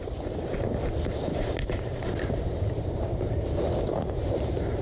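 Wind buffeting the microphone: a steady low rumble with a few faint clicks.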